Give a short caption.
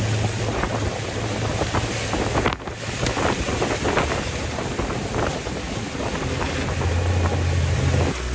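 Boat motor running with a steady low drone as the boat moves across the water.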